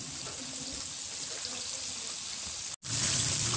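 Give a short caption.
Breaded chicken drumsticks deep-frying in hot oil on a low flame: a steady sizzling hiss.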